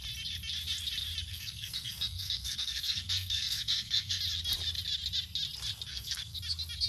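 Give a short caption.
Dense chorus of frogs and insects calling from a flooded field: a high, fast-pulsing trill that goes on without a break.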